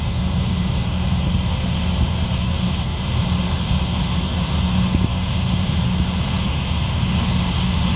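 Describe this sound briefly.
Tracked Case IH 9240 combine harvesting corn: its diesel engine and threshing machinery run with a steady low drone.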